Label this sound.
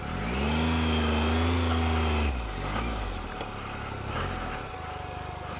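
motorcycle engine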